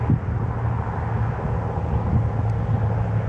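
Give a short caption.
Steady low rumble of road traffic.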